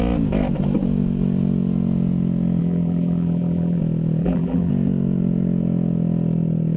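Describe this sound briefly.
Yamaha MT-03's 321 cc parallel-twin engine through a straight-piped exhaust with no silencer, riding along.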